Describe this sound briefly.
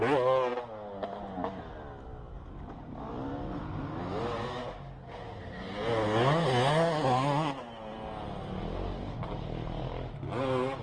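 Motocross bikes riding the dirt track, several passes one after another, the engine note rising and falling as the riders work the throttle.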